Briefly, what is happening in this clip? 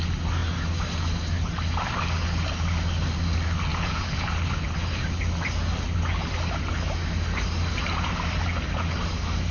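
Steady high-pitched insect drone from the surrounding field, with a low steady hum underneath and faint scattered short calls.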